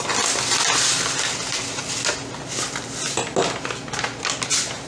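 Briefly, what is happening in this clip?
Metal measuring spoon clinking and scraping against a glass jar while chia seeds are scooped and tipped in: a run of small scattered clicks.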